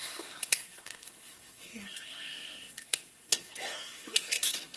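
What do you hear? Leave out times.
Coins clinking and a series of metallic clicks and knocks from a soda vending machine being worked.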